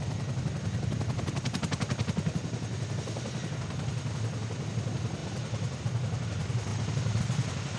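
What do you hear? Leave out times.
Boeing CH-47F Chinook helicopter's tandem rotors beating in a rapid, steady chop.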